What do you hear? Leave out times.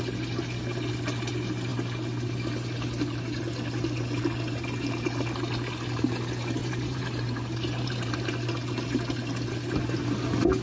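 Water from the pond filter's return pipe pouring in a steady stream into the pond and splashing on the surface, over a steady low hum.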